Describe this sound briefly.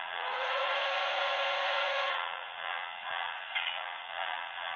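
Sound decoder of an HO-scale Broadway Limited Paragon PRR T1 steam locomotive model, played through its onboard speaker.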